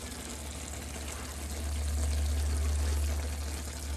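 Pan of chicken, potato and tomato stew simmering: a steady bubbling hiss, with a low steady hum underneath.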